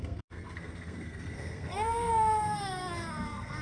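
A young child's cry: one long wail nearly two seconds long, starting high and sliding slowly downward with a small upturn at the end, over steady background noise.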